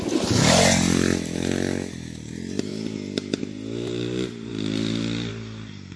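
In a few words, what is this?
dirt bike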